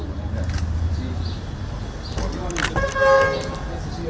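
A single short, steady horn toot about three seconds in, the loudest sound, over a low rumble and faint voices.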